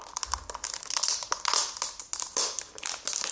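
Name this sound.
plastic wrap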